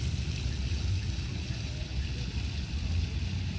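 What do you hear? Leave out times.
Water from a fountain's rows of thin jets falling and splashing steadily into its pool, with a low rumble underneath.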